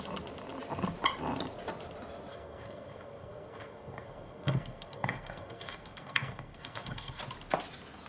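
A steel screw clamp pressing wooden boards onto a shoe sole being tightened and handled: scattered light metallic clicks and rattles, with a sharp knock near the end as the clamped shoe is set back on the workbench.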